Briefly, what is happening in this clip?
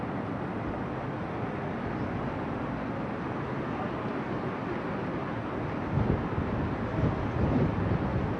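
Steady outdoor city noise, a constant wash of distant traffic picked up by a camcorder microphone.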